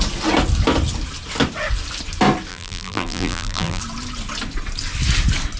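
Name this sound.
water tap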